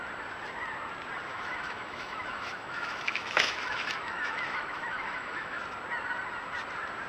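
A large flock of geese honking continuously, a dense chatter of many overlapping calls, from waterfowl feeding in a cornfield. A single sharp snap comes about three seconds in.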